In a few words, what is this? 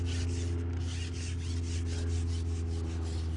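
fishing pole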